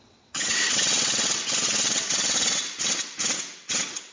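Impact wrench hammering on a TRX300 final drive's internal pinion retainer nut through a special socket tool, breaking the nut loose. It runs in one long burst of about two and a half seconds, then three or four short bursts.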